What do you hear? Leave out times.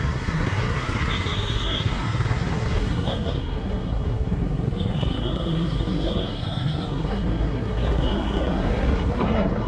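Dense city road traffic heard from a moving two-wheeler: a steady engine and road rumble, with several short vehicle horns honking during the first two-thirds.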